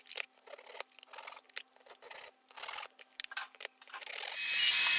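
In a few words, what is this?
hand saw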